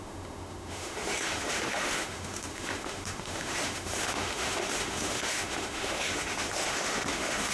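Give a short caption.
Nylon backpack fabric rustling and scraping as a thick flashlight is worked into its top pocket, under the rubberized loops.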